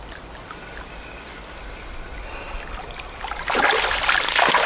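A hooked brook trout splashing at the surface of shallow lake water as it is reeled in to the shore. The splashing starts about three and a half seconds in and grows louder toward the end.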